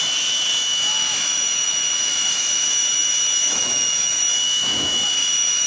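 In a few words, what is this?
jet engine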